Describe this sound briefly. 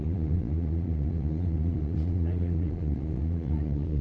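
Steady low drone of an airliner cabin in flight: engine and airflow noise heard from inside the aircraft, unchanging throughout.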